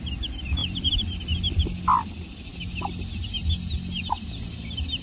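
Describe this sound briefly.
A brood of two-day-old chicks peeping without pause in quick short high chirps, with a barred hen clucking now and then.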